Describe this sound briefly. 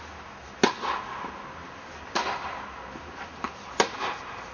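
Tennis rally: a serve.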